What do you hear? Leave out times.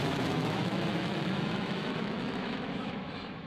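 F-14 Tomcat jet with both engines in afterburner making a low pass.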